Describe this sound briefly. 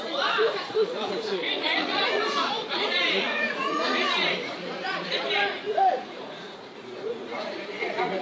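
Several people talking at once in overlapping chatter, with a couple of louder voices standing out.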